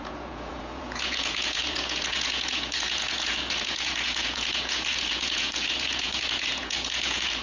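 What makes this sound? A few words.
spray can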